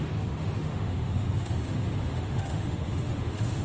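Steady low motor rumble, with a sharp click just after the start and light metallic clinks.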